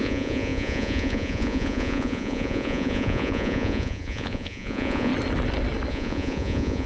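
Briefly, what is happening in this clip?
Mountain bike rolling fast down a dirt trail.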